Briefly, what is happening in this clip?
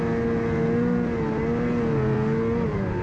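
Snowmobile engine running steadily, its pitch wavering slightly as it climbs a snowy slope.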